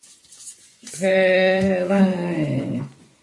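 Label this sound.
playing cards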